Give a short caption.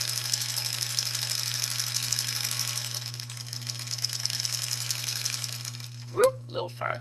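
Electric sewing machine stitching a quilt seam in two long runs with a pause between, a fast, even run of stitches. Each run trails off rather than stopping dead: the machine rolls on for a few more stitches after the pedal is lifted.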